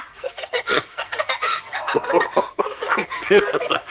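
A person laughing in quick, choppy bursts, just after a drawn-out rising vocal sound.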